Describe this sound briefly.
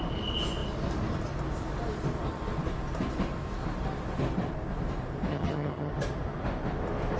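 Hakone Tozan Railway train running, heard from on board: a steady rumble of wheels on the rails.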